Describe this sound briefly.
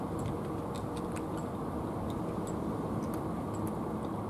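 Cats eating dry food from plastic trays, small sharp crunching clicks scattered irregularly over steady background noise.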